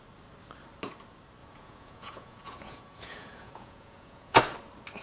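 A thin screwdriver prying and scraping inside the plastic case of an e-bike voltage regulator, working out its sandy filler. It makes scattered small clicks and scrapes, with one loud sharp click near the end.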